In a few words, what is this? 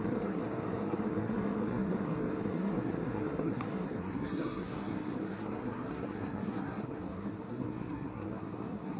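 airliner cabin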